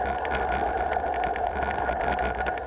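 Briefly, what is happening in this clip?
Mountain bike riding over a stony dirt trail: a steady hum from the camera mount under irregular clicks, knocks and rattles as the bike rolls over stones, with a few sharper knocks.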